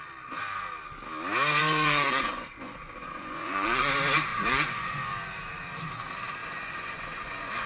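Motocross dirt bike engine heard on board, revving up hard and easing off twice: the loudest pull about one to two seconds in, a second about four seconds in, then running steadier at part throttle.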